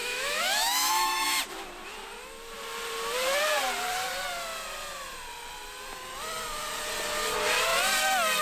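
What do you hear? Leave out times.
FPV quadcopter's motors and propellers whining as it flies.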